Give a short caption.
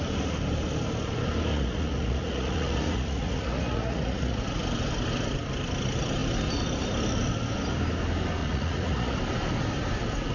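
Engine and road noise of a road vehicle on the move.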